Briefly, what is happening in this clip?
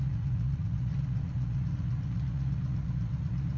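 Jeep engine running at a steady idle, a low even drone with no revving.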